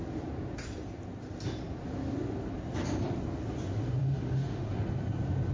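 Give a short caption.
Siemens Nexas electric train running on the track: a steady low rumble with a few sharp knocks.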